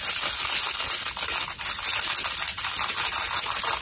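Tiny plastic diamond-painting drills rattling as they are shaken out of a small plastic packet into a plastic pot and tray: a continuous dense rattle of many small clicks, with the packet rustling.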